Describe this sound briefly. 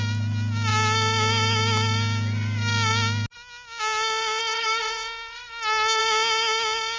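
Mosquito wing whine: a thin, wavering high hum that swells and fades several times.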